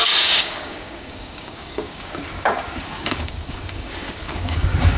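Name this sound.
compressed air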